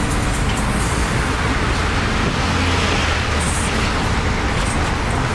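Steady drone of a car's engine and tyres on a wet road, heard from inside the cabin, with rain and spray noise over it.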